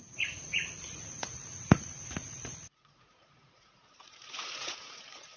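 Steady high-pitched insect buzz with two short bird chirps near the start and one sharp click about one and a half seconds in. The outdoor sound cuts off halfway through, leaving near silence.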